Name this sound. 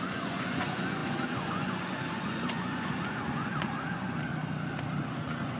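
siren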